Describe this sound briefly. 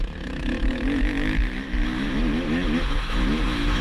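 Motocross bike engine heard from the rider's helmet camera, revving up and falling off again and again as it accelerates out of corners and shifts, over a constant low wind rumble on the microphone.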